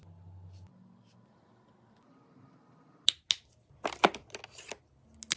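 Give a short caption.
Copic Sketch markers being handled.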